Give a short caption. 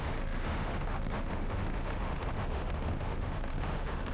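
Loud, steady rumbling noise with no clear tone, heaviest in the low range and unbroken throughout.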